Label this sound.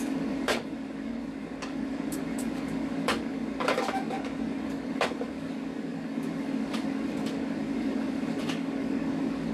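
TIG welder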